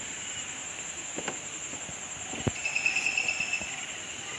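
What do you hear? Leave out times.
Rural outdoor ambience dominated by a steady, high-pitched insect drone.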